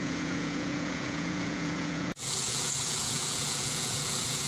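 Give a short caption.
Small petrol engine of a walk-behind power trowel ('concrete helicopter') running steadily as it finishes a fresh concrete slab.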